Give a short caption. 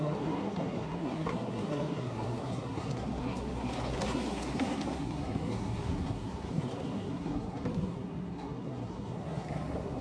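City traffic noise: a steady rumble of vehicle engines and road noise.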